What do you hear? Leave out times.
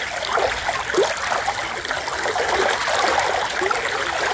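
Shallow river flowing over a riffle: a steady rippling and gurgling of water.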